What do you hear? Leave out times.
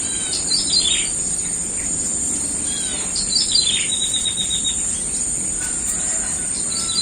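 Crickets trilling steadily and high.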